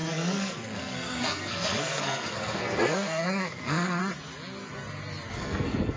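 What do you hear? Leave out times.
Off-road motorcycle engine revving up and down again and again.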